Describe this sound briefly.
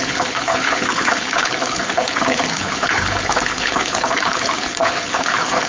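Chicken pieces deep-frying in hot oil in an electric deep fryer's wire basket: a steady, dense crackling sizzle.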